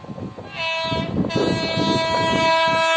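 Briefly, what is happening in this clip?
Indian Railways locomotive horn sounding three blasts.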